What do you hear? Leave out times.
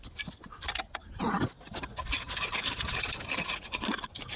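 Hand tools working on exhaust fittings under a car: a run of irregular sharp metal clicks.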